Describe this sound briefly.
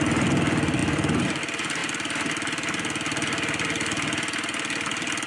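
Motorcycle engine running under way on a rough dirt road, steady and loud.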